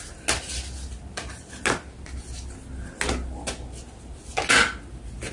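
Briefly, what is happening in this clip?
A deck of oracle cards being shuffled by hand, in short bursts of card snapping and riffling with pauses between them.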